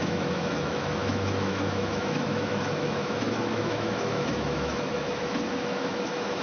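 Paper straw making machine running: a steady mechanical whir with a constant hum and faint, evenly spaced ticks.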